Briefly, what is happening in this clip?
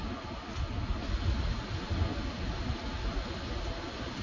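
Road and engine noise heard inside a moving minivan's cabin: a steady low rumble with a soft hiss above it.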